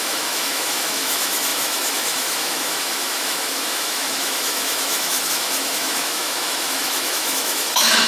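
Steady hiss of a colored pencil shading on paper, then one loud, short cough near the end.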